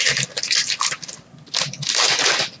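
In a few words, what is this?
card pack wrapper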